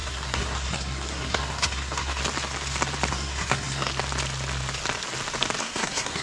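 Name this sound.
rain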